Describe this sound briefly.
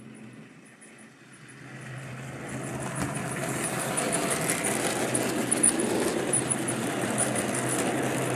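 OO gauge model train running along the track.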